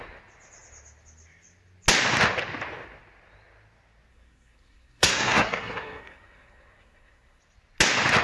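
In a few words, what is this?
blank pistol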